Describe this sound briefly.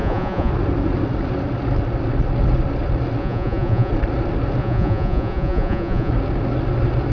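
Steady road and traffic rumble heard while cycling along a city bike route, with a few sharp clicks along the way.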